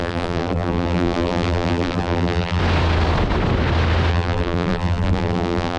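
Alfa Romeo 4C's turbocharged 1.75-litre four-cylinder engine running steadily under way, under a steady rush of wind on an exterior-mounted microphone.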